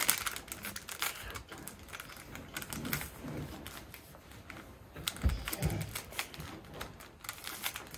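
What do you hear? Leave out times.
A plastic 3x3 Rubik's cube being twisted by hand: a quick, irregular run of small clicks and rattles as its layers turn, with a few low thumps.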